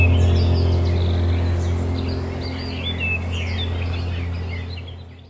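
Relaxing background soundtrack of birdsong chirps and whistles over a low steady drone, fading out to silence shortly before the end.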